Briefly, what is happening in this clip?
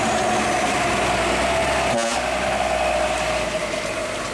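Heavy diesel dump truck engine revving hard under load as one truck tries to pull another out of deep mud.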